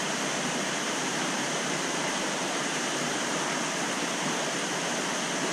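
Steady rushing of water from the 1800-gallon aquarium's circulation, as the filter return churns the surface into bubbles.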